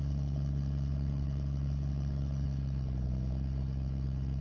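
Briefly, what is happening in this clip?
Muck cart's engine running steadily while the machine stands still.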